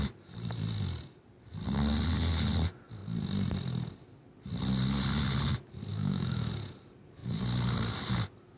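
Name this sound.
dog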